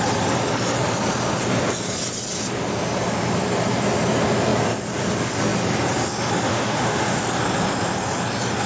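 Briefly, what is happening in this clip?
Shop equipment running steadily: an even hum under a bright hiss.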